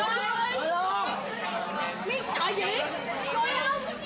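Several people talking at once: close, overlapping chatter in a room.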